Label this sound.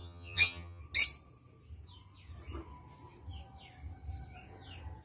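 lovebird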